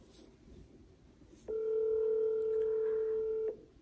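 Telephone ringback tone through the phone's speaker: a single steady two-second ring beginning a little before halfway, the sign that the outgoing call is ringing at the other end.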